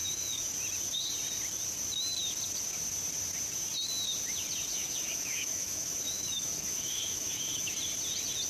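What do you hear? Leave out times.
Outdoor waterhole ambience: a steady, high-pitched insect drone throughout.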